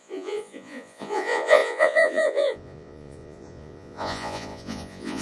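A person laughing in quick high-pitched bursts, about five a second. The laughter stops suddenly and gives way to a low steady hum with scattered rustling noises, and a louder burst comes near the end.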